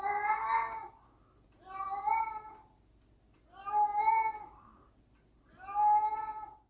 Sound effects > Animals
ANMLCat-Samsung Galaxy Smartphone, CU Sad Meows Nicholas Judy TDC
A sad cat meowing.
cat, meow, Phone-recording, sad